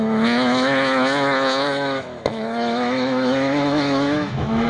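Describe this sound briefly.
Off-road rally buggy engines revving hard on dirt stages, several passes one after another. The pitch climbs under acceleration and drops at each gear change or lift.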